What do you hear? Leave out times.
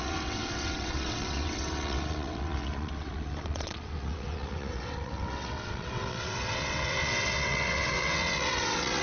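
Engine of a radio-controlled model Decathlon airplane running at steady power as the plane makes two low passes. Each pass rises in pitch and loudness as it approaches and falls away as it recedes.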